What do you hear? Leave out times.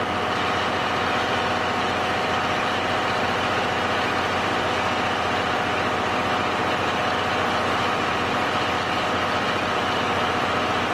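KiHa 181 diesel express railcar drawing slowly up to the platform.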